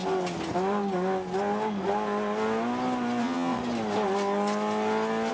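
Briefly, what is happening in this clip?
Rally car engine heard from inside the cabin, held at high, fairly steady revs on a fast stretch.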